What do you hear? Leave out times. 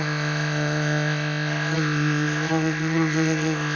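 Electric motor and propeller of a HobbyKing Bix3 RC plane running at a steady throttle, heard close to a camera mounted on the plane: a constant buzzing whine that wavers slightly in pitch a couple of times.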